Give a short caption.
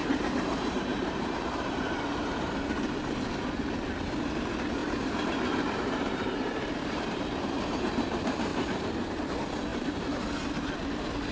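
Freight train of boxcars and covered hoppers rolling past at speed.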